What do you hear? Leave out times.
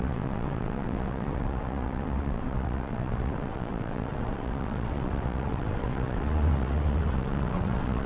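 City street traffic noise: a steady hum of passing vehicles.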